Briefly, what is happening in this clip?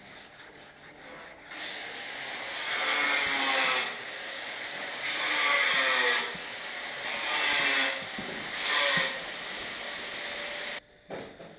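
150-grit sandpaper on a hand sanding block rubbing back and forth over the filler and paint of a plastic car bumper.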